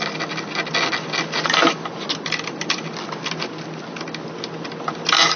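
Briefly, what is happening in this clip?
Screwdriver and fingers working small screws out of a plastic toy's cardboard packaging insert: faint scratching and ticking, with a few louder clicks.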